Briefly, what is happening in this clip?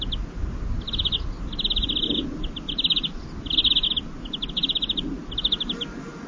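A small bird singing: short buzzy trills repeated one after another with brief gaps, over a faint low rumble.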